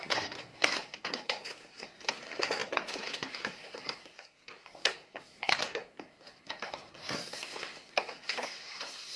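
Stiff plastic blister packaging crinkling and crackling as it is pulled open and a plastic crawling Captain America toy is taken out of it, with irregular clicks and knocks of the plastic parts.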